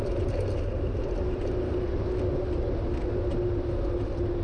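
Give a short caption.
Wind rushing over the microphone of a camera on a bicycle riding a freeway shoulder.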